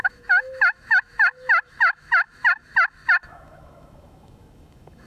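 A hen-turkey yelp series from a hunter's turkey call: about eleven evenly spaced yelps, roughly three a second, each note breaking from a high tone down to a lower one. The series stops abruptly a little over three seconds in.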